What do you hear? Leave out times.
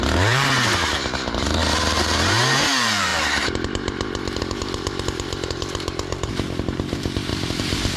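Echo two-stroke chainsaw cutting oak limbs.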